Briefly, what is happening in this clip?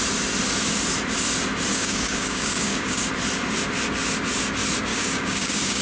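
A palm rubbing back and forth over a computer monitor's screen: a steady soft hiss broken by a brief pause at each turn of the stroke.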